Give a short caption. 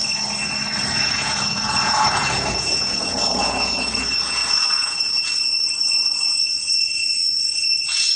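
Steady high-pitched insect drone, held on a few even tones.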